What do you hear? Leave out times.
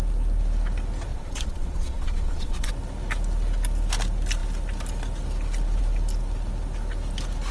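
Close-up chewing and biting of fried breaded chicken fingers, with scattered crunches and mouth clicks, over a steady low rumble inside a car.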